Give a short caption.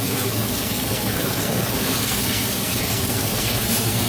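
Kitchen tap running steadily into the sink while jalapeño peppers are rinsed under it.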